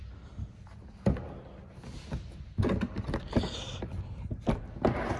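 Scattered clicks and knocks of a hard plastic access panel on a Polaris RZR's rear bed being unlatched and lifted off, with rustling handling noise; the sharpest click comes about four and a half seconds in.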